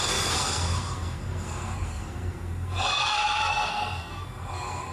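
A man breathing deeply in and out through the mouth while holding a stretch: two long, slow breaths a few seconds apart.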